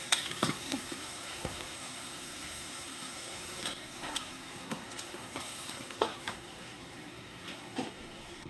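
Steady sizzle and bubbling from a saucepan of ground sausage in tomato sauce and a pot of boiling pasta. Spoons stirring the pots knock against them about eight times, scattered through the sound.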